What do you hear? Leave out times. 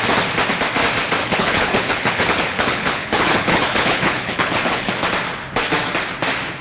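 Strings of firecrackers going off, a dense, continuous rattle of rapid sharp pops.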